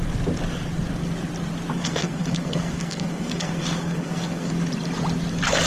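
A hooked bass splashing at the surface as it is scooped into a landing net beside the boat, loudest near the end. Before that come scattered light ticks and water lapping over a steady low hum.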